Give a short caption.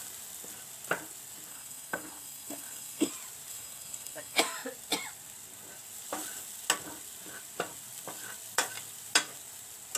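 A large metal spoon stirs and scrapes a spice paste around a thick stainless-steel frying pan, with frequent sharp scrapes and clicks against the pan. Under them, the oil-ground spice paste sizzles steadily as it fries.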